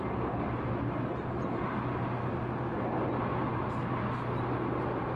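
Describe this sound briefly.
Outdoor city ambience: steady traffic noise with faint, indistinct voices.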